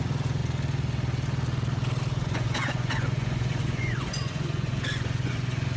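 Motorcycle engine of a tricycle (motorcycle with sidecar) running steadily, heard from inside the sidecar as a loud low hum, with a few short rattles and clicks.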